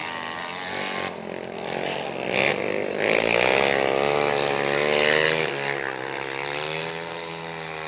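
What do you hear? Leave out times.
Racing quad ATV engines revving, their pitch rising and falling as the riders throttle through the turns.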